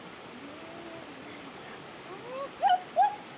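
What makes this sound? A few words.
crocodile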